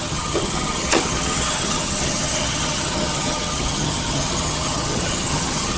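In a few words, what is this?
store ambience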